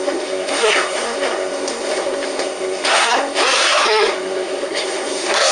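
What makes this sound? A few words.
tent fabric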